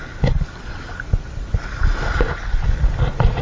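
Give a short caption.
Rustling, slapping and knocking as freshly caught fish are handled and shifted on a plastic tarp, close to the microphone.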